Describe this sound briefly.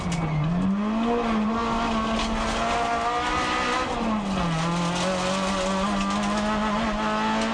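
Rally car engine heard from inside the cabin, held at high revs, with the revs dropping sharply and climbing back again several times.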